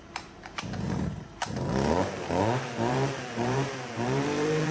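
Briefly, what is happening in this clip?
Shindaiwa E300 two-stroke chainsaw being started: a few pulls of the starter cord.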